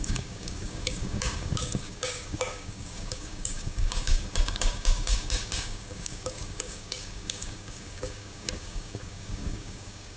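Metal spoon scraping and clinking against a mixing bowl as a cheese-and-egg filling is scooped out, a run of quick irregular clicks and taps that is busiest around the middle.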